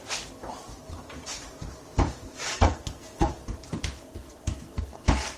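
Hands kneading soft, rested dough on a worktop: a run of soft, irregular thuds as the dough is pressed and folded, roughly every half second to a second.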